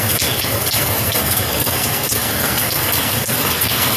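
Steady rain falling, with sharp taps of single drops scattered through it.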